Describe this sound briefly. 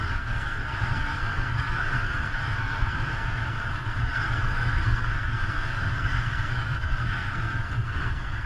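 Wind buffeting the microphone of a bicycle-mounted action camera on a fast road descent: a steady low rumble with a band of hiss above it. A few short knocks come through.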